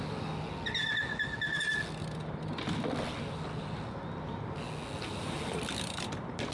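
BMX bike riding through a concrete skate park bowl, its tyres rolling on the concrete with a steady rumble. A short high squeak comes about half a second in, a sharp knock about two and a half seconds in, and two quick knocks near the end.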